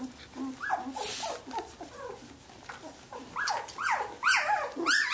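Seventeen-day-old Samoyed puppies squealing and whimpering as they nurse: a string of short, high, falling squeaks that come faster and louder in the last two seconds.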